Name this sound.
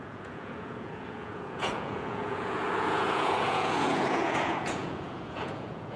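freight train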